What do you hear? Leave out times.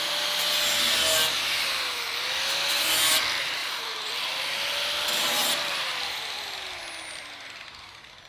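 DeWalt angle grinder grinding down a steel filler tube on a gas tank, in two long runs; the motor's pitch dips as the disc bites, and it winds down after each run.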